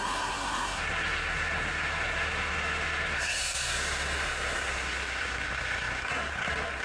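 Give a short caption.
Tractor engine running steadily.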